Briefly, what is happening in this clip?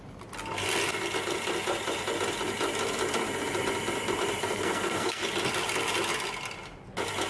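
Bench drill press running and its bit cutting through a wooden handle scale laid on the steel blade. There are two drilling passes.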